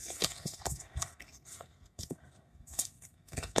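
Foil wrapper of a Pokémon trading-card booster pack crinkling and crackling in the hands as the pack is worked open. The crackling is dense for the first second and a half, then comes in scattered bursts.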